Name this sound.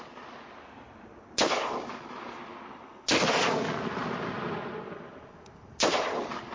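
explosion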